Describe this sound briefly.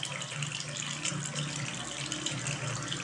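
Water running steadily from a faucet's aerated spout into a ceramic washbasin, a continuous splashing rush.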